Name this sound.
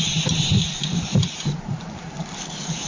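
fishing reel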